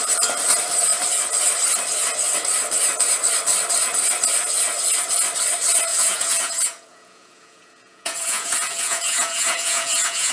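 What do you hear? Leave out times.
Wire whisk scraping fast around the bottom of a stainless steel pot as asparagus stock is poured into a hot flour roux, working the roux loose from the bottom.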